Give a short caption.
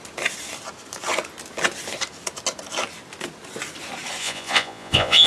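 Sheets of cardstock being slid, lifted and tapped down on a tabletop, with scattered soft rustles and clicks.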